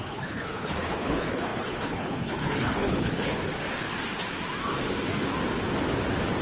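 Small sea waves washing onto a pebble and gravel shore, swelling twice, with wind buffeting the microphone.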